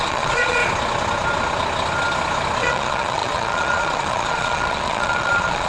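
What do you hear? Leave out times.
1991 Spartan/Saulsbury fire pumper reversing.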